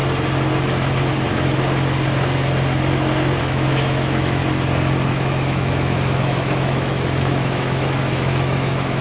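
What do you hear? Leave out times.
Engine of a Mekong river passenger boat running steadily, a low drone over the rush of water and wind.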